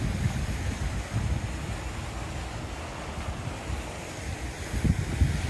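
Steady splashing hiss of a pond fountain's jet falling onto the water, with wind buffeting the microphone in gusts, strongest at the start and again about four and a half seconds in.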